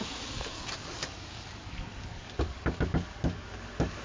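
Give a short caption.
A steady hiss.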